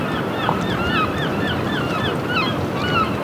Soundscapes > Nature
General ambiance Clapoti, seagulls, some sporadic voices and cough.